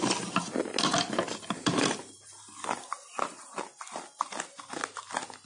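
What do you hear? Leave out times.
Slate pencil being bitten and chewed: sharp, crackly crunches that come in dense clusters with short pauses between them.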